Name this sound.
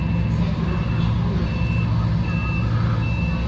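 reversing alarm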